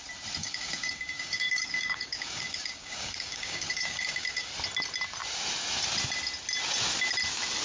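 Small bell on a German shorthaired pointer's collar jingling over and over as the dog moves through cover, over crackling of dry brush.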